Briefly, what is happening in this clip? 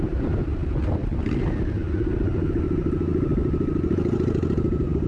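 Honda Shadow 750 ACE's V-twin engine running steadily as the motorcycle cruises, heard from the rider's seat as a continuous rumble.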